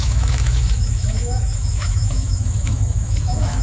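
Steady high-pitched insect chorus with a low rumble underneath and a few faint clicks.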